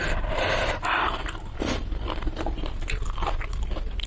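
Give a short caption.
Close-miked chewing with crisp crunching, a mouthful of rice and crunchy young jengkol beans eaten by hand. Many small crunches and wet mouth clicks follow one another steadily.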